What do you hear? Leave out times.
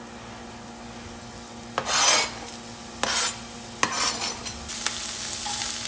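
Knife chopping greens and garlic on a cutting board in sharp clicks and knocks, with two stretches of hissing sizzle as the greens and garlic are sautéed and stirred in a pan.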